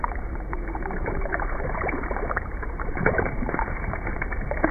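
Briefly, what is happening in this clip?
Water poured from a plastic bottle over a person's head and face, splashing and dripping in many small irregular splatters, with a few slow, low gliding sounds now and then.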